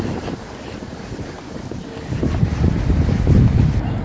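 Wind rumbling on the microphone outdoors, light at first and growing louder in the second half, with a faint click near the end.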